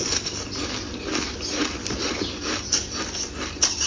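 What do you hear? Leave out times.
Close-miked biting and crunching of a clear ring of ice, with many irregular crisp cracks and crunches.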